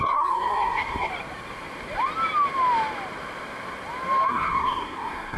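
Rafters screaming as the raft drops through a whitewater rapid: three long screams, each rising then falling in pitch, over the steady rush of the rapid.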